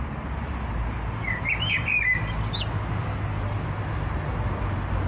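A songbird sings one brief phrase of quick chirps and high whistles about one and a half seconds in, over a steady low rumble.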